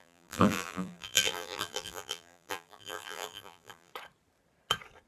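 Metal spoon stirring slime of glue, kinetic sand and borax water in a glass bowl, clinking and scraping against the glass. The clicks come irregularly, with short pauses, and a sharp clink comes about five seconds in.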